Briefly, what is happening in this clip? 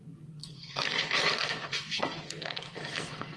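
Paper pages of a spiral-bound notebook being turned and handled.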